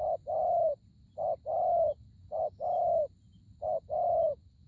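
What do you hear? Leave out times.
Spotted dove (tekukur) cooing.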